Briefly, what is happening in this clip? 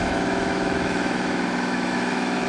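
Kubota compact tractor's diesel engine running steadily at idle.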